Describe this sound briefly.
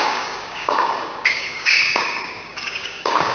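Tennis rally on an indoor hard court.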